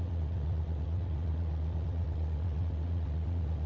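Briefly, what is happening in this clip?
Boat engine running steadily with a deep, even drone that does not change.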